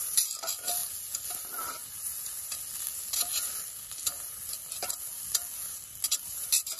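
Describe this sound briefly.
Cast-iron Dutch oven over a campfire.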